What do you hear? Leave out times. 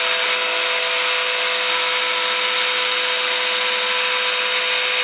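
Pillar drill bit boring into an epoxy resin casting block, widening a pre-drilled hole: a steady high-pitched cutting noise with a constant whine.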